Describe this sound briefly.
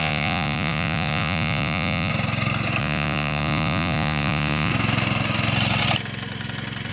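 Engine of a Ruris walk-behind motor mower running steadily under load as it cuts through tall meadow grass.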